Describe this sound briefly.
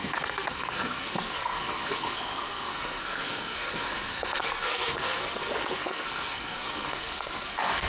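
Footsteps crunching and rustling over debris in short irregular clusters, over a steady hiss.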